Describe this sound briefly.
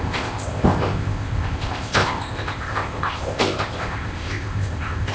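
Dishes and utensils knocking and clinking in a kitchen sink during hand washing, in irregular short knocks over a steady low hum.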